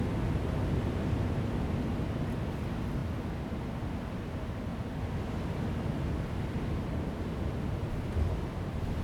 Jizazalay, Ponso no Tao - Hiding in the rock cave
Hiding in the rock cave, sound of the waves
Zoom H2n MS +XY
Lanyu Township, Taitung County, Taiwan, 29 October 2014, 10:40